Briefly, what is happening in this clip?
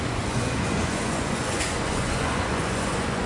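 Steady city road traffic noise.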